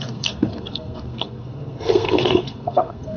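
A man chewing a mouthful of beef meatball and noodles, with a few small clicks and a short louder patch of eating noise about two seconds in.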